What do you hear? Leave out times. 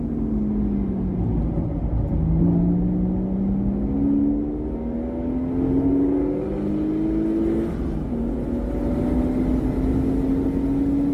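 Porsche Boxster S engine with a modified exhaust being driven hard on track.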